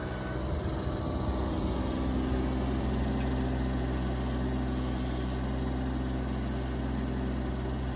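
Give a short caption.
2020 JCB 16C-1 mini excavator's diesel engine running steadily while the arm and bucket are worked.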